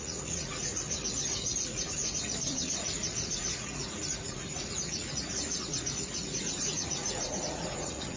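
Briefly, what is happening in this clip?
Steady high-pitched trilling chirr of an insect such as a cricket, made of fast even pulses, over a faint low hum.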